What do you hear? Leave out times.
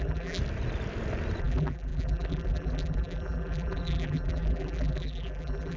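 Wind buffeting the microphone of a camera moving along a road, a steady low rumble.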